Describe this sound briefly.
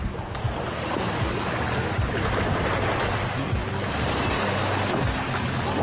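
Lakeshore ambience: wind on the microphone and small waves lapping at the edge of the dam, with the faint steady hum of a boat's outboard motor running underneath.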